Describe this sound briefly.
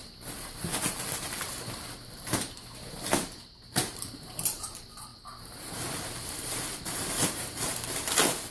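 Packaging rustling and crinkling as a fursuit head is unwrapped and handled, with scattered taps.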